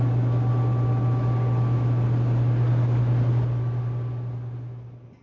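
Maytag commercial laundry machines running: a steady low hum with a rushing whir over it, fading down near the end.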